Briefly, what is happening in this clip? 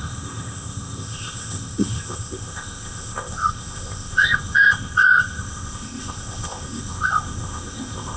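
Baby macaque calling in short, high squeaky chirps that come in quick clusters.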